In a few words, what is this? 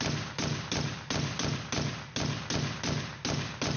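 Gatling gun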